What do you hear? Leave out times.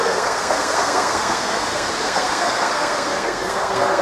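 Indistinct voices from around a football pitch, faint and broken, over a steady background noise.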